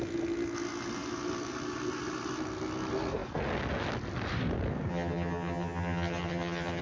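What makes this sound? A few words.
vehicle engine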